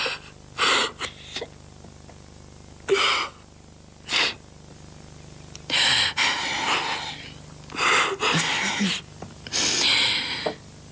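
A woman sobbing in a string of gasping, broken breaths, some short and sharp, a few longer and drawn out.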